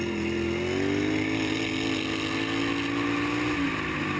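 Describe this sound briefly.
Racing lawn mower's engine running hard.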